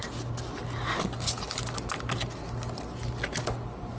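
Scattered light clicks and taps of Pokémon trading cards and booster-pack packaging being handled and set down, about half a dozen sharp ones, over a steady low hum.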